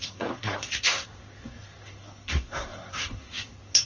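Scattered short rustles and clicks of a phone being handled and set on a homemade light stand's phone mount, over a faint steady low hum.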